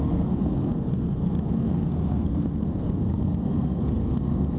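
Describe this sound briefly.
Airbus A310-325 cabin noise during the takeoff roll: its Pratt & Whitney PW4000-series turbofans at takeoff thrust, heard as a steady, loud, deep rumble inside the cabin.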